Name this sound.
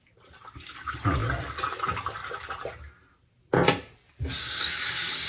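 water tap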